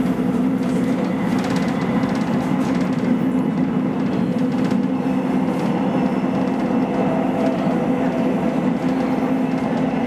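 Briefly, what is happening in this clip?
Steady running noise of a Korail 391000-series electric train at speed, heard from inside the car.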